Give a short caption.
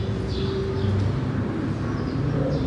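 Small birds chirping in quick, repeated bursts of short high chirps over a low, steady background hum.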